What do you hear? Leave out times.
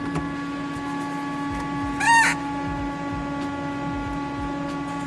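MIG welder striking an arc for a tack weld.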